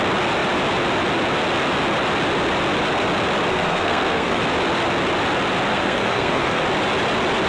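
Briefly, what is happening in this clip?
A radio-controlled Tiger Moth biplane model in flight, heard through the onboard camera's own microphone: a loud, steady rush of motor, propeller and wind that swamps the tiny mic, with a faint steady motor tone underneath.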